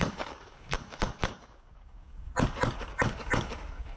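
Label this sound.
pistol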